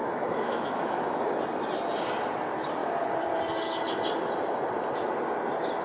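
Steady outdoor background rumble with no clear single source, and a few short bird chirps around two to three seconds in.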